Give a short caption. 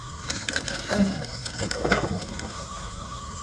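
Water poured from a mug into a camp cooking pot, with clinks and knocks of cookware and food packets handled on a wooden counter.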